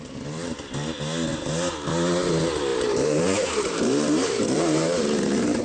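Two-stroke dirt bike engine revving up and down repeatedly as the rider works the throttle on and off, its pitch rising and falling about twice a second.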